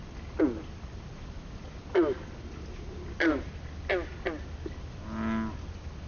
Cornwall, VT, USA - Frog pond
Late evening bullfrogs around a large landscaped pond.